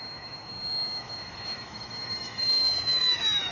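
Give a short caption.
Electric ducted fan of a HABU 32 RC jet (Tamjets TJ80SE fan driven by a Neu 1509 motor) whining high overhead in flight.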